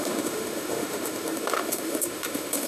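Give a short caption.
Light, irregular clicks and taps of a screwdriver, small screws and plastic parts as a Geiger counter's circuit board assembly is unscrewed and taken apart, over a faint steady hum.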